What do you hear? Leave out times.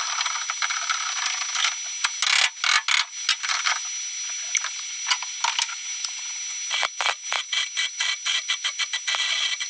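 MIG welder crackling in short bursts as a steel steering-column bracket is plug-welded to the car's bulkhead.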